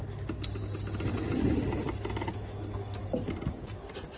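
Wooden spatula stirring a thick, simmering tomato-and-milk sauce in a frying pan: faint soft scraping with a light knock about three seconds in, over a steady low hum.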